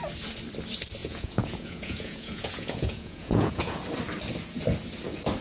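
Staffordshire Bull Terrier puppies scuffling and wrestling on a padded floor: paws scrabbling and pattering, broken by a few sharp knocks, with a brief squeak near the start.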